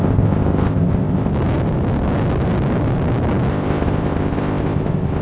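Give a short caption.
Honda NX650 Dominator's single-cylinder four-stroke engine running steadily while the motorcycle is ridden at road speed, with wind noise on the microphone.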